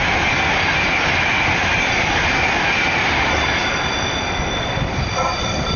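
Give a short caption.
Class 230 train (converted London Underground D Stock) running in round a curve into a platform, with metal-on-metal wheel squeal.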